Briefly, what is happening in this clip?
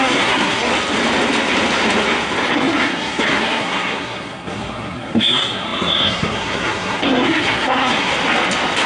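A wrecking ball demolishing a concrete and steel building: a continuous clatter of falling debris, dense with sharp knocks.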